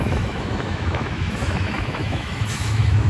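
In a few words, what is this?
freight train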